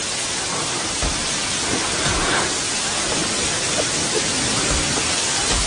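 A loud, steady hiss of static-like noise covering the whole soundtrack, cutting in and out abruptly, with a few dull thumps under it.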